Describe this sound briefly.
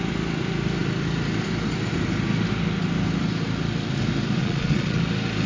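A steady, even motor drone runs throughout with no breaks or changes.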